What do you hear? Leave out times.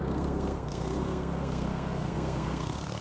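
Coleman minibike's small engine running under race load, its pitch climbing and dropping again and again as the throttle is worked, over a steady rushing noise.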